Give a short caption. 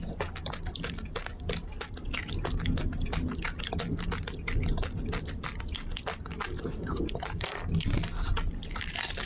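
Close-miked chewing and crunching of a chocolate-coated treat on a stick, coated in crunchy sprinkles and granules, as a steady stream of small crackles and wet mouth sounds.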